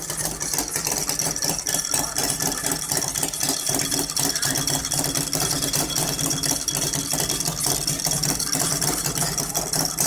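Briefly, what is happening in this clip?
Custom chopper's V-twin engine running steadily through short upswept twin exhaust pipes.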